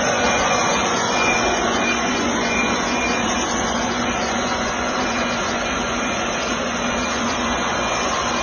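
OKP K8 robot vacuum cleaner running steadily as it drives across a hardwood floor: a constant even whir of its suction fan with a faint low hum.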